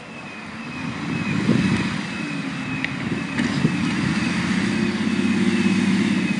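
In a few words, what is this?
tractor engine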